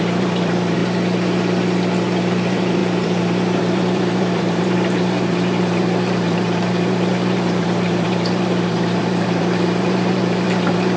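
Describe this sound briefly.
Steady hum of a reef aquarium's pumps over a constant wash of circulating water, unchanging throughout.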